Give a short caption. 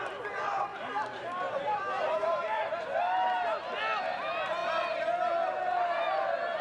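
Trackside spectators shouting and cheering at distance runners as the pack goes by, many voices overlapping and yelling at once.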